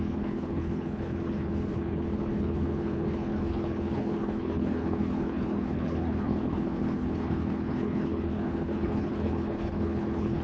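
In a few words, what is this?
diesel engine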